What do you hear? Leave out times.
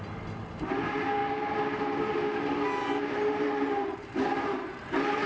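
Union Pacific 844's steam chime whistle, a 4-8-4 steam locomotive, sounding long, long, short, long: the grade-crossing signal. After the whistle stops.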